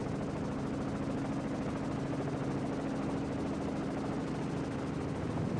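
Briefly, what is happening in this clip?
Helicopter engine and rotor noise, steady and loud.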